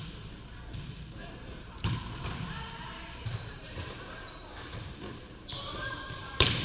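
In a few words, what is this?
volleyball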